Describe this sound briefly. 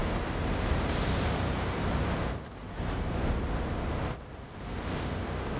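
Loud rushing noise inside a moving car.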